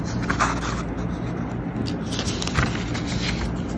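Paper pages of a booklet rustling as they are handled, in two stretches of a second or so each.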